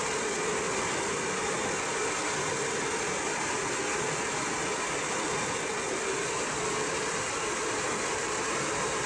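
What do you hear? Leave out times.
Ford Focus ST idling steadily on a chassis dyno under a loud, even rushing noise, with no revs or power run.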